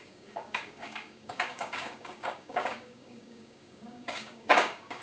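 Frozen pie crust being snapped into pieces and its foil pie pan handled: a string of short, irregular cracks and crinkles, the loudest one near the end.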